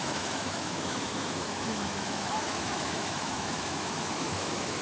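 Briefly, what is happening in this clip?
Steady rush of a small waterfall, water cascading over and between boulders in a rocky river.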